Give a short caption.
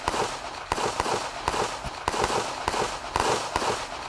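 Submachine-gun fire from several shooters at once: single shots and short bursts overlapping.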